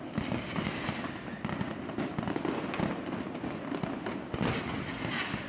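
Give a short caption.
Fireworks display.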